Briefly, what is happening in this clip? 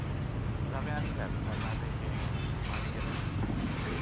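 Steady low rumble of road traffic.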